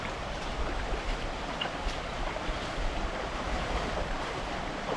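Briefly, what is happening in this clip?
Steady rushing of a creek's flowing water.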